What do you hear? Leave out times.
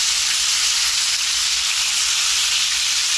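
Chicken pieces frying in a shallow layer of melted shortening in a cast iron skillet: a steady sizzle.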